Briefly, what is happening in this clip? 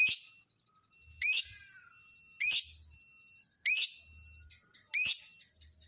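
Lovebird calling.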